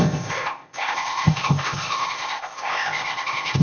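Electric starter cranking a motorcycle four-cylinder engine in two goes, a short one that cuts off just before a second in and a longer one right after. The engine fires now and then in low thuds but does not catch and run.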